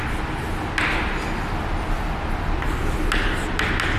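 Chalk tapping and scratching on a blackboard as words are written: a sharp tap about a second in, a faint scratch after it, and three more quick taps near the end.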